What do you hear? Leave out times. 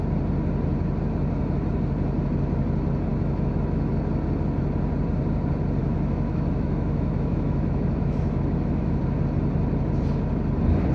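Detroit Diesel Series 50 inline-four diesel of a New Flyer D40LF transit bus, heard from the rear seats, running with a steady drone.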